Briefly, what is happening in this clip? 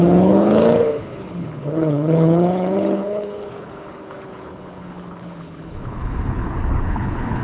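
A run of BMW M car engines revving and accelerating away one after another, including an F80 M3's twin-turbo straight-six and an E92 M3's V8, with the engine pitch climbing and dropping through gear changes and each clip cut off abruptly.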